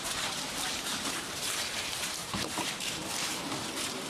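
Bustle of passengers boarding a commuter train: shuffling footsteps on a snowy platform and into the carriage, clothing rustling, over a steady hiss with crackling.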